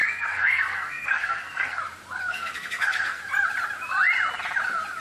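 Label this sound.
frogs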